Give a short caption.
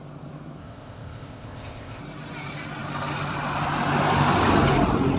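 A road vehicle passing by.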